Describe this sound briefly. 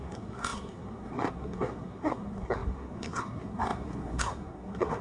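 A person biting and chewing crisp raw cucumber close to the microphone, with wet crunching.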